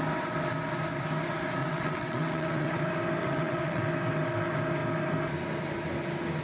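Pellet mill machinery running steadily: an even mechanical hum with several steady whining tones. One of the higher tones drops out about five and a half seconds in.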